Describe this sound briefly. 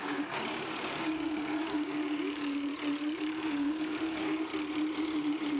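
Diesel engines of an Eicher 551 and a Kubota 4501 tractor running at high revs with a steady, slightly wavering note.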